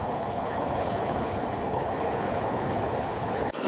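E5 series Shinkansen bullet train moving along the platform, a steady rushing of air and running gear. It stops suddenly near the end.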